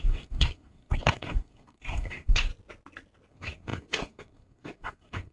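Close-up chewing and mouth sounds of a person eating chicken curry with rice: short, irregular smacks and clicks.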